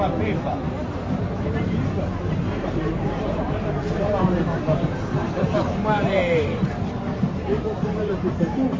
Calle Veintitrés de Mayo, Puerto del Rosario, Las Palmas, Spain - Rosario Flea Market
A brief recording of a bustling, colourful, friendly flea market in the Captial of Fuertaventura, Rosaario, Spain.